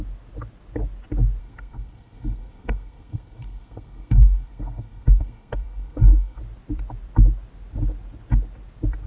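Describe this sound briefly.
Water slapping against a kayak's hull.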